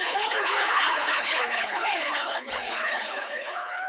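Several people chattering and talking over one another, with no single voice or words standing out.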